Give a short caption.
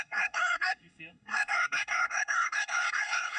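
Goose honks and clucks, Canada-goose style.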